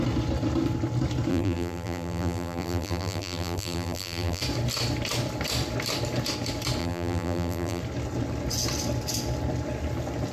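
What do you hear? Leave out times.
Hand pepper mill being ground over a frying pan: rapid crackly clicking in two long stretches, over a steady low hum.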